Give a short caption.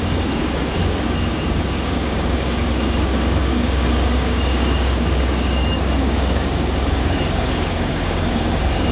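Xingyi HTG Tank 1500 ride-on floor grinder running steadily as its grinding heads work the floor: a constant loud low hum over a dense hiss, with a faint steady high whine.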